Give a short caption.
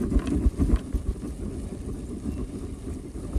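A mountain bike rolling over a grassy trail: a low rumble with irregular knocks and rattles from the bike over bumps, under wind noise on the microphone.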